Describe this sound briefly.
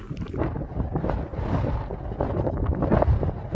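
Wind gusting across the microphone, an uneven buffeting rumble.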